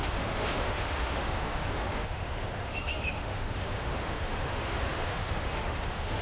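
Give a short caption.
Ocean surf washing on a beach, a steady rushing sound with a deep rumble underneath.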